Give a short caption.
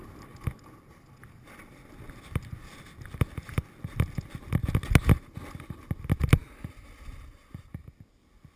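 Snowboard base and edges scraping over firm spring snow in a steady hiss, with wind buffeting the microphone.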